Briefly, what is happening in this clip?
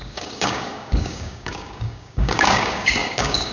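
A squash rally on a glass court.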